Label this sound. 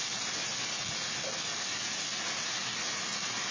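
hail and rain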